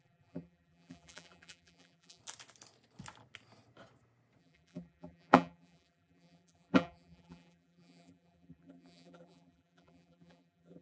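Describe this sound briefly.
Hands handling small pistol parts and a red dot sight on a bench covered in paper towels.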